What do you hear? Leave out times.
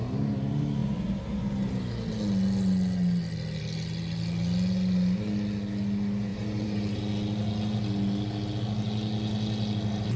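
Supercar engines idling and revving in slow traffic, their pitch falling and rising as the cars ease off and pull away.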